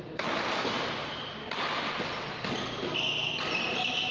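Badminton court noise: thuds and scuffing of players on the court.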